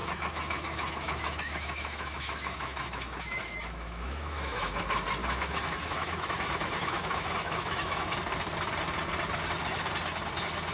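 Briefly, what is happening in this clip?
Bulldozer's diesel engine running steadily under load.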